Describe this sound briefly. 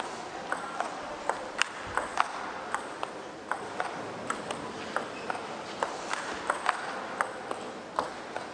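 Celluloid-style plastic table tennis ball being hit back and forth in a long rally: light, sharp clicks from the rackets and the table in an even rhythm, over faint hall ambience.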